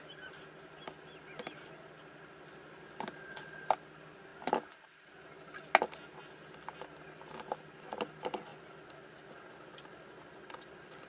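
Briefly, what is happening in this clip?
Scattered small clicks, taps and scrapes of the plastic and metal parts of a Bosch 18V cordless drill being handled and fitted together by hand.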